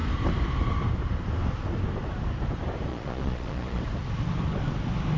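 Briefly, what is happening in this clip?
Motorcycle engine running steadily on the move, with wind rushing over the microphone.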